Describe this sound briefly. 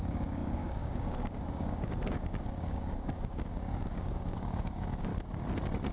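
Big Dog K9 chopper's V-twin engine running steadily at road speed, heard from the rider's seat with wind noise over it.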